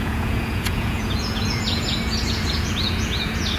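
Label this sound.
steam locomotive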